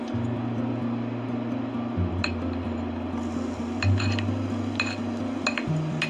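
A plate and spatula clinking against a metal frying pan as chopped garlic is scraped in. There is one sharp clink about a third of the way in, then a quick run of several more over the next few seconds, over a low steady hum.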